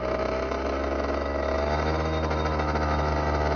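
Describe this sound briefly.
Derbi Senda DRD 50 cc two-stroke single-cylinder engine with an open aftermarket sport exhaust, idling loudly with the bike standing still.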